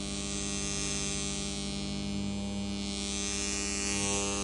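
A bank of six computer UPS transformers on mains power, humming steadily as soon as it is switched on; the hum swells a little near the end.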